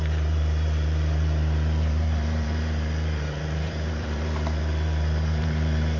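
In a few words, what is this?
skid-steer loader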